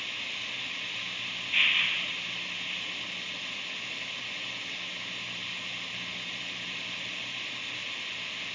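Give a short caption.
Large diesel generator set running with a steady hum and hiss.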